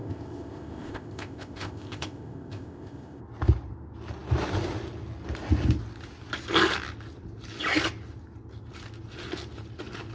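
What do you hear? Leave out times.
Ears of fresh corn being husked by hand: green husks ripped off the cobs in short, irregular tearing and rustling strokes, over a faint steady hum.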